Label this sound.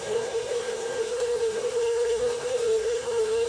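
electric motor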